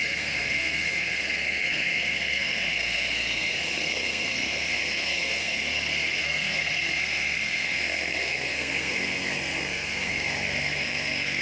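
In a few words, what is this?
turboprop engine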